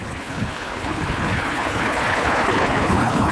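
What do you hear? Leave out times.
A vehicle driving past on the road.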